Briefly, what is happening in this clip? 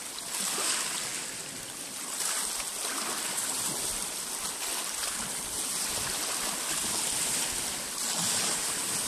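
Small lake waves lapping and breaking over a rocky shoreline.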